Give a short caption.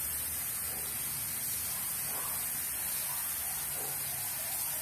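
Compressed-air paint spray gun hissing steadily as it sprays paint onto a car body.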